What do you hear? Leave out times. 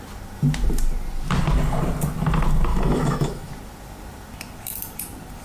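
Small metal watch-case vise being worked by hand.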